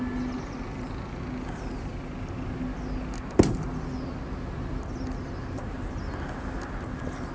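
A single sharp slap about three and a half seconds in: a bare fist striking the open palm in front of the knees in a full squat, a Shaolin kung fu hand strike. Under it, a faint steady hum.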